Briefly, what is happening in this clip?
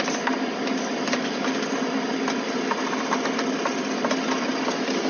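Hand rubbing and wiping over a plastic light-bar dome, a continuous scratchy rubbing over a steady hum.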